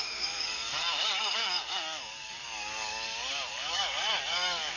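Electric motor and geared drivetrain of an RC scale crawler truck whining, its pitch rising and falling over and over as the throttle is worked while it is bogged in deep mud.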